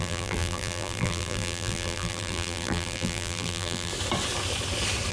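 Minced meat and chopped onions sizzling in olive oil in a frying pan, being stirred with a wooden spatula that knocks against the pan a few times, the loudest knock about three seconds in.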